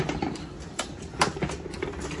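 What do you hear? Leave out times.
A row of metal Tibetan prayer wheels spun by hand one after another, knocking and clacking irregularly as they turn, over a steady low hum.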